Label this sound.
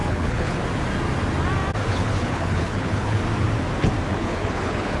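traffic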